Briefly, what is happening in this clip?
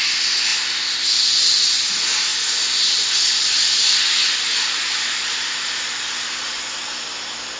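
Compressed air hissing through the valve and lines of a trailer's air-ride suspension as its air-spring bags are filled or let down.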